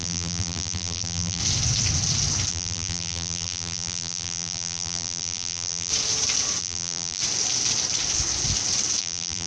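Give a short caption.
A steady high-pitched hiss full of fine crackling.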